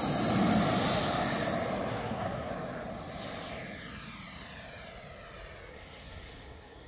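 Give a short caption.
Twin Schübeler DS-82 electric ducted fans of a large RC F-4 Phantom model jet at high power on its takeoff run and climb-out.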